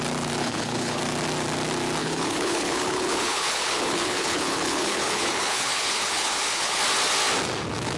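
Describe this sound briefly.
Supercharged V8 of a 1600 hp Dodge Challenger running on a chassis dyno.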